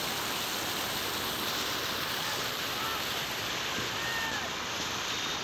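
Floodwater rushing across a road: a steady, even rush of water noise, with faint distant voices calling out around the middle.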